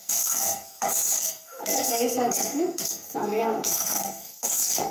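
Metal spoon scraping and stirring diced fried potatoes around a stainless steel kadai, about six strokes at roughly one a second.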